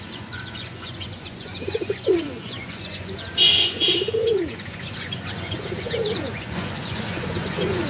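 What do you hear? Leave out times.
Jacobin pigeons cooing.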